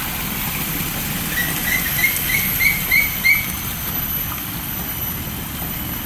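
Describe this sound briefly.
Steady splashing of a fountain's stream of water pouring from a statue's jar into a pool.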